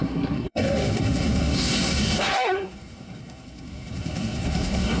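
Rail-line noise, then a single short, loud diesel locomotive horn blast about two and a half seconds in. After a sudden drop, the low rumble of the Class 31 diesel locomotive's engine slowly builds as it departs.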